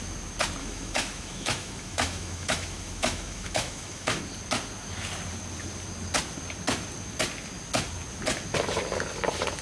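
Rhythmic chopping, sharp strokes about two a second: ten in a row, a pause of about a second and a half, then five more, followed by softer, scattered knocks near the end.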